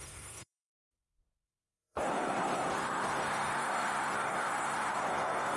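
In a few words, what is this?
road traffic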